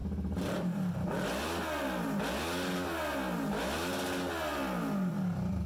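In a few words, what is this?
motorcycle engine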